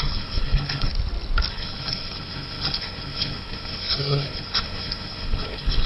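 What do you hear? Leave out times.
Birds pecking seed on a wooden platform feeder: a running patter of small clicks, with a handful of short bird calls scattered through.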